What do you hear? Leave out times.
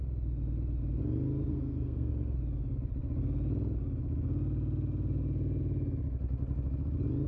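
Ducati Monster 1100 EVO's air-cooled L-twin running through a Termignoni exhaust while riding.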